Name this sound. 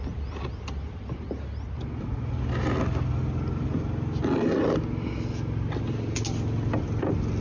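wood scraping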